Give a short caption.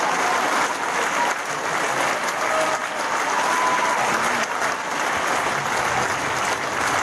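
Large theatre audience applauding: dense, continuous clapping.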